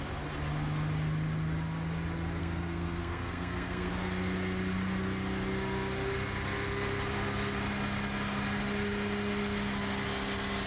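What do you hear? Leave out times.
Super stock diesel pulling truck running at full throttle down the track, its engine pitch climbing slowly for most of the pull.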